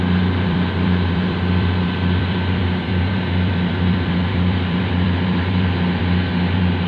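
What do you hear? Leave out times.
Boat engine running steadily, a deep, even drone.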